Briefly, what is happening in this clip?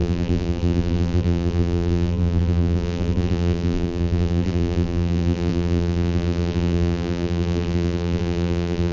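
A rental go-kart's 200cc engine running under throttle, heard from the driver's seat.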